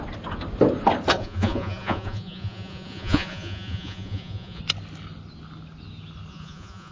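A baitcasting reel being handled and cast: a quick run of clicks and knocks, two sharp single clicks around the cast, then a steady low hum with a faint whir.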